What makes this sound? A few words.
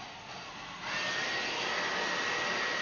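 vacuum cleaner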